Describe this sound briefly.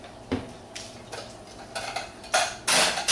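Tabletop clatter and rustle while a burger is eaten.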